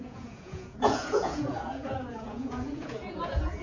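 People talking. The speech starts about a second in after a quieter moment; the words are not made out.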